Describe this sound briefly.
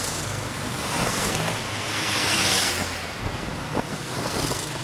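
A column of sport quad bikes (ATVs) riding past one after another, their engines swelling and fading as each goes by.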